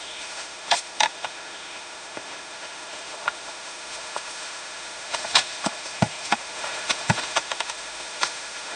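Scattered sharp plastic clicks and knocks from the cabin air filter access door of a Hyundai Sonata's HVAC housing being pressed and snapped into place. The loudest click comes about five seconds in, with a quick run of smaller ones after it.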